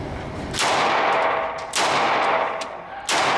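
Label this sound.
pistol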